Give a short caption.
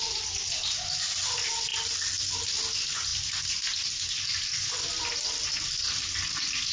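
Masala-stuffed okra shallow-frying in hot oil in a pan, a steady sizzle, with a few sharp clicks of utensils or pan knocks.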